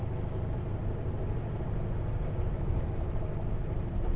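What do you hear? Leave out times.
Cab interior of a Kenworth W900L semi truck on the road: a steady low diesel engine drone mixed with road noise, with a faint high whine that rises and falls.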